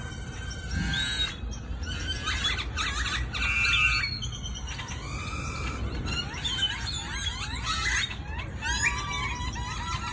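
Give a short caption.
Many birds chirping at once.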